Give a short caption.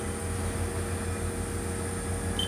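Haas VF5 vertical machining center running its axes.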